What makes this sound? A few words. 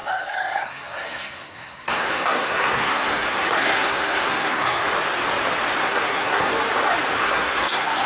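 rain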